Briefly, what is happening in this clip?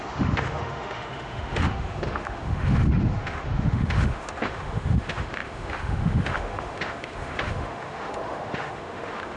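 Footsteps of a person walking on a dirt and gravel trail, a steady run of crunching steps.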